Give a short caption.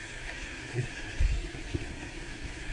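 Whitewater rushing around a kayak running a creek rapid, with splashes and paddle strokes close to a camera on the paddler.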